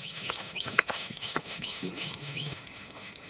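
A stone roller crushing dried red chillies and fenugreek and fennel seeds on a flat grinding stone (shil-nora). It makes repeated rough scraping strokes, with sharp little cracks as the dry pods and seeds break, and eases off near the end.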